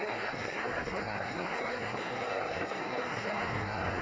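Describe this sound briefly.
Steady roar of storm wind, with gusts buffeting the microphone in a low rumble that drops away a few times.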